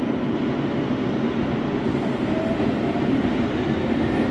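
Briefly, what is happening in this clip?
R143 subway train running, heard from inside the car.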